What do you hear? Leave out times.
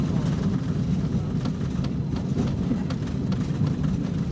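Tram running, heard from inside the passenger cabin: a steady low rumble.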